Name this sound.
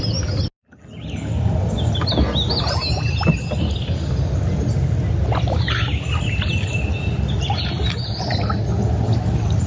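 birds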